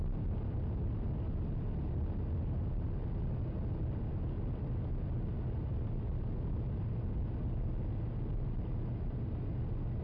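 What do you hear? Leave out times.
Cabin noise of a Boeing 767-300 on its landing roll: a loud, steady, deep rumble of engines and rolling gear.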